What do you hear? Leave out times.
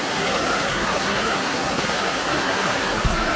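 Steady rush of a mountain river's flowing water.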